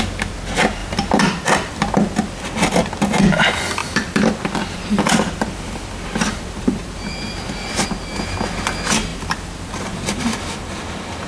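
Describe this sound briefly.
Utility knife blade scoring the paint along the edge of a switch wall plate.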